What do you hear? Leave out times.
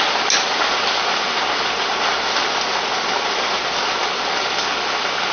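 Steady sizzling hiss of sauce cooking in a pan on the stove.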